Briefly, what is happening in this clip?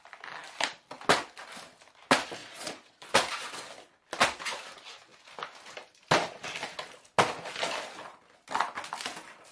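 A foam radio-controlled model aeroplane being stomped and crushed under stiletto heels: repeated irregular crunching, cracking and snapping of foam and plastic, with short pauses between stomps.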